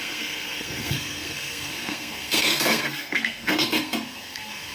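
Stainless steel idli steamer lid lifted off with a cloth: several metal clanks and scrapes starting about two and a half seconds in, over a steady hiss. The pot is being opened after steaming to check whether the leaf-wrapped rice cakes are cooked.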